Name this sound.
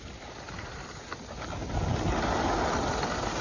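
skis on snow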